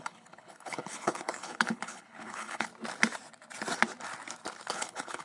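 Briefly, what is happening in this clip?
Hands opening a small paperboard retail box: the packaging rustles and crinkles, with many irregular sharp clicks and taps as the flaps and inner tray are worked loose.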